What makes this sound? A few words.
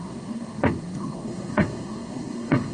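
click track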